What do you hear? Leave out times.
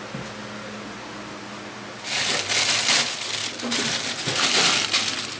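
Kitchen food-preparation sounds: a few light clicks and knocks.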